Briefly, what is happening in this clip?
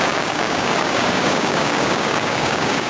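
Heavy hurricane rain pouring steadily, a dense even hiss with no let-up.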